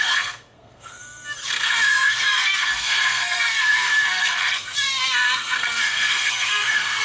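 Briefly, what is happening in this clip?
Rotary tool with a small abrasive cut-off wheel cutting along the seam of a plastic AC adapter case. The cutting comes in spells.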